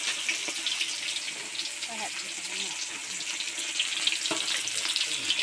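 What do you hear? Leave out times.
Oil sizzling steadily as food deep-fries in a large iron kadai over a wood fire, with occasional sharp clicks.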